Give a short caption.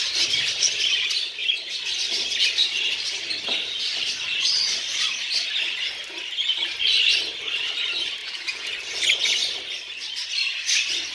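A group of budgerigars chattering and chirping without pause, many calls overlapping.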